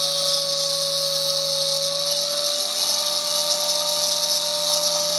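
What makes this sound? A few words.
angle grinder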